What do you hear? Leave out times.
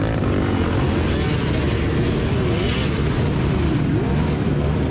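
Quad bike and motorcycle engines revving, their pitch rising and falling again and again.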